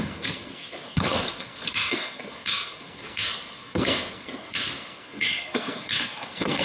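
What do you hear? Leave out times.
Hammer blows on rock.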